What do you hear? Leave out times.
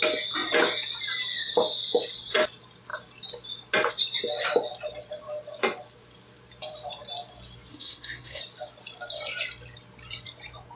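Kitchen cookware and utensil sounds.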